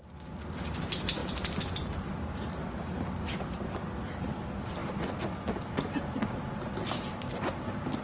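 A freshly bathed, wet Yorkie Poo rubbing and rolling on a fabric couch. Short bursts of small metallic jingling come about half a second in and again near the end, over a steady low hum.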